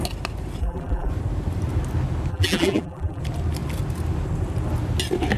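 Metal spatula scraping and knocking against a wide metal wok while grated coconut is stirred into a wet chilli spice mixture. There are a few separate strokes, the loudest about two and a half seconds in, over a steady low rumble.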